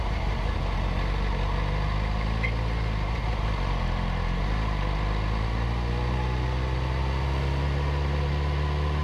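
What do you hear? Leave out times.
Sport motorcycle engine running at low revs while the bike rolls slowly in low gear.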